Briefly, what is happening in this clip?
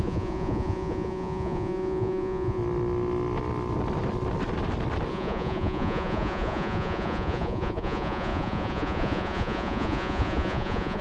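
Wind rushing over the microphone on a motorcycle at highway speed, steady and loud, with the engine running underneath.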